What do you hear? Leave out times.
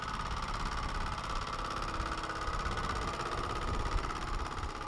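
Single-cylinder diesel engines of two-wheel walking tractors running steadily under load as they haul trailers of rice sacks through the field.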